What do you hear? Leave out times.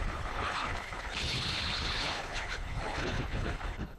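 Wind rushing over a helmet-mounted microphone above the running engine of a Suzuki Van Van 125, a small single-cylinder motorcycle, riding a rocky track.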